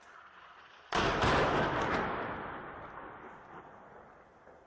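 A heavy shell explosion about half a second in: a sudden loud blast with a few sharp cracks, followed by a long rolling rumble that fades away over about four seconds. A rising rush of noise comes just before the blast.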